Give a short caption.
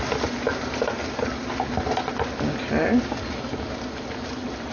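Beaten eggs sizzling in hot oil in a hammered wok as they are poured in.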